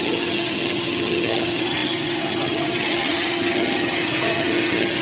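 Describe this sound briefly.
Sliding-table panel saw running with a steady hum.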